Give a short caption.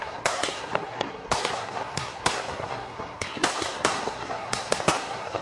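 Fireworks going off.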